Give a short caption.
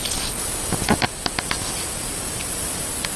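Water splashing and sloshing as a hooked traíra thrashes at the surface, in repeated bursts.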